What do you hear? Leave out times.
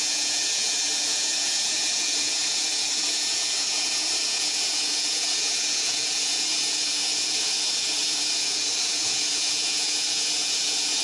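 CNC router spindle running at high speed while its fine bit engraves characters into a flat board: a steady, high-pitched whine with no let-up.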